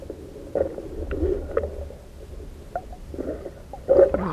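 Muffled underwater gurgling and bubbling over a low rumble, with scattered small knocks and a louder flurry ending in a sharp click near the end, heard through a camera held underwater while spearfishing.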